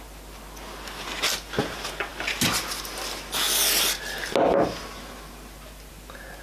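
Short hiss of an aerosol CA-glue activator sprayed onto a small glued wood piece, about three and a half seconds in, after a few light taps and clicks of handling. A moment later comes a sharp knock, the loudest sound, as the spray can is set down on the wooden bench.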